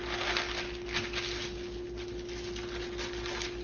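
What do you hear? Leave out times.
Irregular crinkling and rustling of paper sandwich wrappers and napkins being handled, over a steady low hum.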